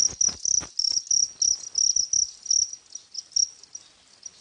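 Male crickets chirping: a run of short, high-pitched chirps about three a second, stopping about three and a half seconds in.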